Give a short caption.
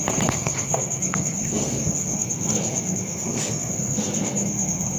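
Steady high trilling of crickets.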